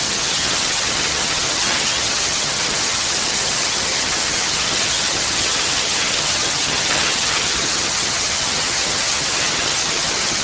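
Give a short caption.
Loud, steady static hiss like white noise, drowning out any sound from the match.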